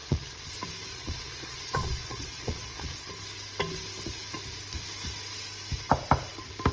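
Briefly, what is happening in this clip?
Chopped onion sizzling in hot oil in a pot, stirred with a wooden spatula that scrapes and knocks against the pan.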